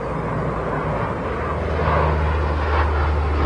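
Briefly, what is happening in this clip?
Lockheed C-130 Hercules four-engine turboprop passing low overhead.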